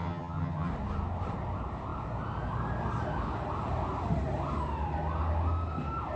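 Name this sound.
siren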